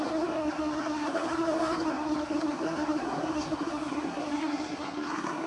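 A pack of NASCAR Corona Series V8 stock cars racing at full throttle, their engines blending into one loud, steady drone whose pitch sinks slowly.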